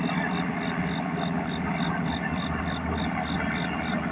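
Crickets chirping in a steady high pulse, about three chirps a second, over the steady low drone of a distant helicopter.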